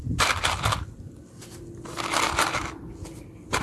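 Dry penne pasta rustling and clicking in a plastic tub as a hand rummages for pieces, in three short bursts, with a sharper clatter near the end, over a low background rumble.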